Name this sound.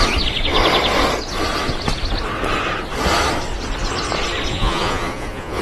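footsteps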